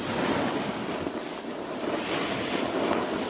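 Snowboard sliding over packed snow, a steady scraping hiss that swells and eases as the board turns, mixed with wind rushing over the microphone.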